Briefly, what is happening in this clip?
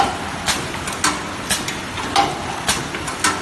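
Automatic cellophane (BOPP film) overwrapping machine for small boxes running.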